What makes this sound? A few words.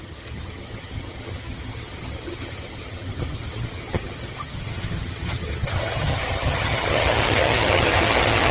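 waterfall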